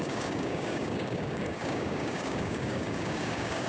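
Steady engine and road rumble of a moving vehicle, heard from the vehicle itself as it drives along.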